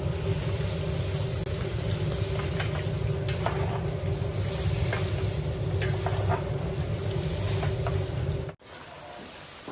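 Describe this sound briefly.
Fish deep-frying in hot oil in a cauldron: steady bubbling and sizzling.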